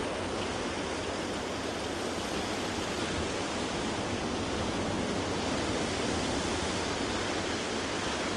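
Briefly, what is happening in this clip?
Steady rushing noise of ocean surf on a beach, swelling slightly now and then.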